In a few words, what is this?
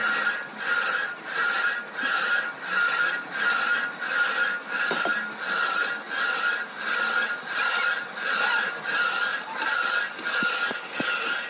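rasping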